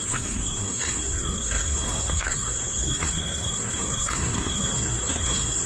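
Footsteps on a dirt trail covered in dry leaf litter, short sharp steps about once a second, over a steady high-pitched drone of insects.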